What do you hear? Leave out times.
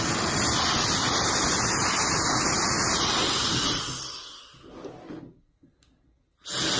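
ROSSGUN 130,000 RPM handheld electric jet turbo fan blowing air in a loud, even rush.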